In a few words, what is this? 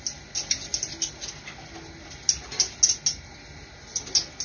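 sink water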